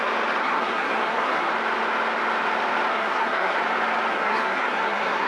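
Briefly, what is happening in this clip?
Robinson R22 helicopter cabin noise in cruise flight: engine and rotors give a steady drone with a constant low hum, unchanging throughout.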